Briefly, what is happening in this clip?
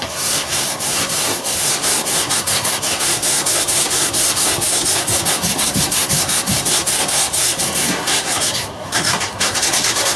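Hand sanding of a pine board with a black sanding pad: quick back-and-forth rasping strokes over the wood, with two short breaks.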